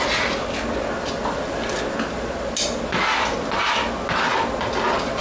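Kitchen utensils being handled: several short scrapes with a sharp click about two and a half seconds in.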